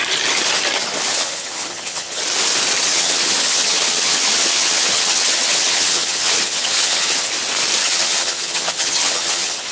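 Leaves and branches rustling as a person pushes through dense bushes, swelling about two seconds in and easing off near the end, with a few light crackles of twigs near the start.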